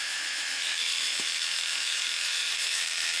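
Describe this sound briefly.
Cordless electric dog clippers with a number 10 blade running with a steady high buzz as they shave a poodle's face.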